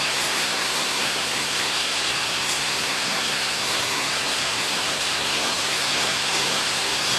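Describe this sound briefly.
Steady rain falling on a wet tiled courtyard and potted plants, an even, unbroken hiss.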